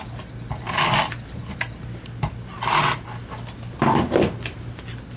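Cardstock sliding and rubbing under a hand as it is pressed into place on the page: three short rustling scrapes, about a second in, near three seconds, and a sharper double one just after four seconds.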